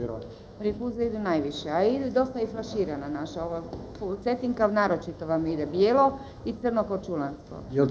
Rijeka, Croatia, Archive - Radio 051 Interview, Vinarija
Radio 051 interviews in the streets of Rijeka in 1994.
Interviews was recorded and conducted by Goggy Walker, cassette tape was digitising by Robert Merlak. Editing and location by Damir Kustić in 2017.
February 1994